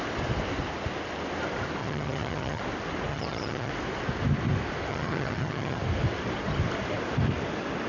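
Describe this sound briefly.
Steady rushing of a swollen, flood-high river, with low thumps of wind gusting on the microphone now and then.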